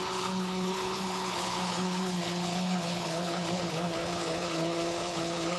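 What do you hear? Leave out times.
Turbocharged Cummins diesel in a Dodge Ram pickup at full throttle, pulling a sled.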